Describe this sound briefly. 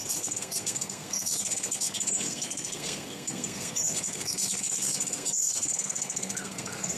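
Hummingbirds chittering.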